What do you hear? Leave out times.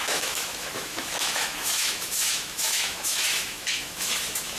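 Soft rustling and handling noises as a Bible is picked up and its pages leafed through.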